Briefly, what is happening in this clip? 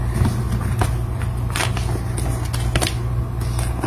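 Trading cards and clear plastic card sleeves being handled: scattered light clicks, slides and rustles, over a steady low hum.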